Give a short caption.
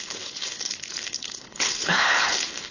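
Clear plastic wrapping crinkling and tearing as fingers pick open a packet of fresh blueberry eye pads.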